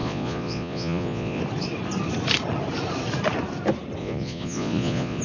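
Occasional light metallic clicks and taps as a starter motor's brush-holder end plate is handled and fitted over the armature. Birds chirp in the background, short high falling chirps every second or so.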